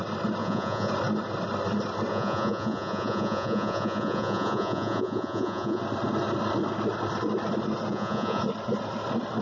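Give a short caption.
Vintage Chrysler 70 hp two-stroke outboard motor running steadily with a rapid, even beat.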